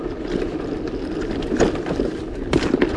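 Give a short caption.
A vehicle running steadily, with a constant low hum and a handful of sharp knocks scattered through it.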